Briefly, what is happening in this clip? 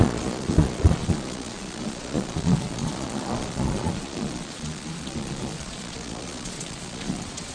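Thunderstorm: steady rain.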